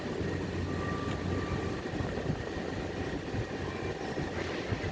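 Steady low mechanical hum over even background noise, with a brief higher tone about a second in and a few faint knocks.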